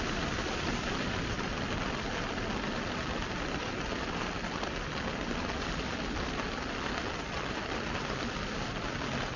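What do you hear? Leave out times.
Heavy rain with large drops pattering on an umbrella: a steady, loud hiss.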